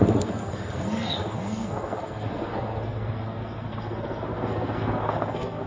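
Helicopter flying overhead at a distance, its rotors and engine making a steady low drone.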